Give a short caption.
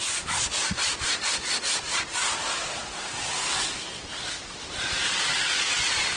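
Hand-sanding a wooden door.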